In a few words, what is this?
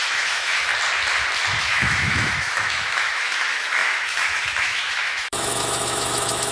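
applause, film projector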